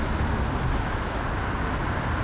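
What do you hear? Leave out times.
Outdoor urban ambience of steady road traffic noise, with no distinct single event.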